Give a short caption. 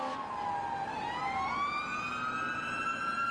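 Fire truck's Federal Q mechanical siren screaming as it winds up, holds and coasts back down again and again.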